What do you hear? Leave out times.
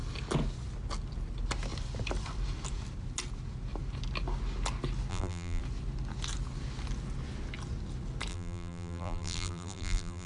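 Close-up eating sounds: a person biting into and chewing a soft dark pastry with a crumbly filling, with many small wet clicks and light crunches of the mouth over a steady low hum.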